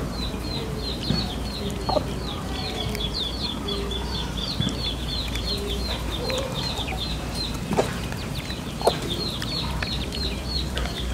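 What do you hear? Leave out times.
Chickens clucking.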